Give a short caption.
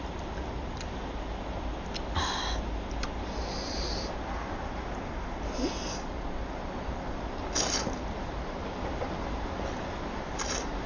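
A person slurping spicy Korean instant noodles off a fork in several short noisy bursts.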